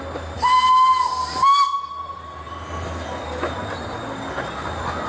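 Miniature steam locomotive's whistle, sounding about half a second in: a blast of about a second with a rush of steam, then a second, slightly higher blast that fades away, over a steady low rumble.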